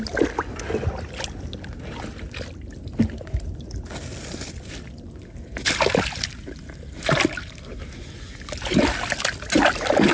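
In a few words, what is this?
water splashing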